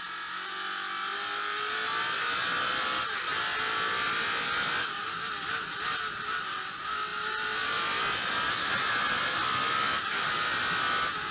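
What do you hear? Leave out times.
Chevy trophy truck's V8 race engine heard from inside the cab at racing speed, loud and running hard. Long full-throttle pulls alternate with stretches where the revs fall and rise again, as the driver lifts and gets back on the throttle through corners.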